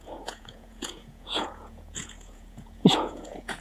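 Footsteps crunching through dry leaf litter on a steep forest path, roughly two steps a second, uneven in strength.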